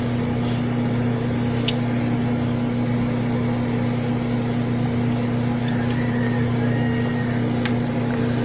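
Steady electrical hum of a mains-powered device, with a few faint clicks.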